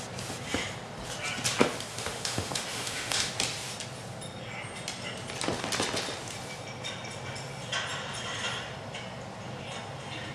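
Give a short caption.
A small dog scrambling about on a couch and a hardwood floor: scattered clicks, scuffs and knocks.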